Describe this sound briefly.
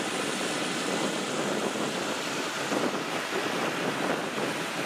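Tow trucks and pickups driving slowly past in a line, giving a steady noise of engines and tyres.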